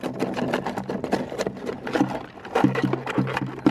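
Live freshwater crayfish (koura) clattering and scrabbling in a plastic chilly bin, claws, legs and tails knocking on the plastic and ice packs in a rapid, irregular run of clicks.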